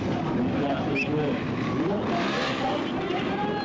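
A trials motorcycle engine running amid people's voices, cutting in suddenly at the start.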